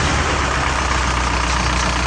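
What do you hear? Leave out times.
A 2002 Volkswagen Beetle's TDI diesel engine idles steadily.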